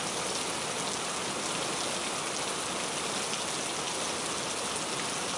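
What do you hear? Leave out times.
Steady rain falling: an even hiss of many drops, with a few faint single drop ticks standing out.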